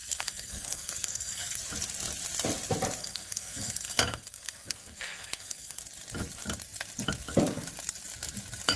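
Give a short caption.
Chopped garlic sizzling as it fries in hot oil in a saucepan, stirred with a silicone spatula that scrapes and knocks against the pot.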